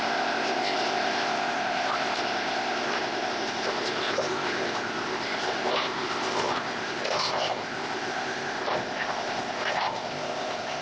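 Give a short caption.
Mini excavator engine running steadily.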